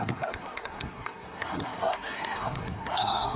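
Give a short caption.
Several men shouting and calling out across an open football pitch, their voices overlapping, with a few short sharp knocks among them.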